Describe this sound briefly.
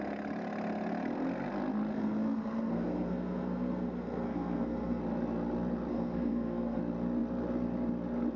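Evinrude 4 hp two-stroke outboard motor running steadily in a test tank of water.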